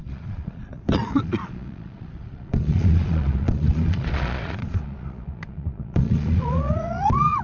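Aerial fireworks shells bursting: several sharp bangs, roughly a second or so apart, over a steady low rumble.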